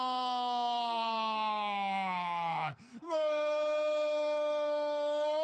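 A male football radio commentator's drawn-out goal cry, a long held "gooool" that slides down in pitch and breaks off about two and a half seconds in for a breath, then a second long held cry.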